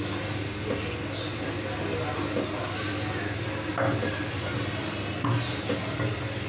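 Wet hands dunking flour-coated chicken pieces in a glass bowl of water, with two sharp knocks about four and five and a half seconds in and a short splash-like rustle near the end. Underneath runs a steady low hum, and a faint high chirp repeats about every two-thirds of a second.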